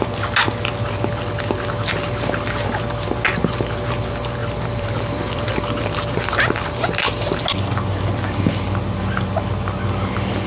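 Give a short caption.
Cairn terrier mother licking her newborn puppy clean just after its birth.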